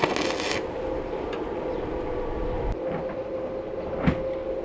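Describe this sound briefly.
Electric arc welding on a steel rebar frame: the arc crackles and sizzles over a faint steady hum.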